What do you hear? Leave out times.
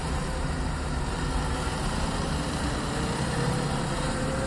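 Car engine and road noise heard from inside the cabin while moving slowly in heavy traffic: a steady low hum, with the trucks and cars around it.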